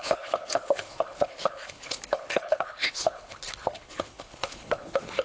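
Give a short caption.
Pestle pounding in a mortar.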